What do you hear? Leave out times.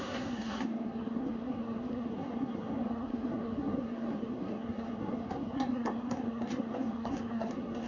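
Electric arc welding on a steel bracket: the arc crackles and sizzles steadily, with a few short breaks where the arc stops and restarts, over a steady low hum.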